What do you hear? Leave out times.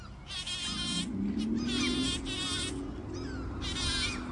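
Bumblebee buzzing as it works a rose flower: a faint low hum that wavers.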